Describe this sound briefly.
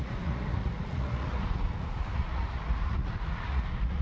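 Several Class 1 autograss cars, small hatchbacks, racing on a dirt track with their engines running hard together, over a heavy low rumble.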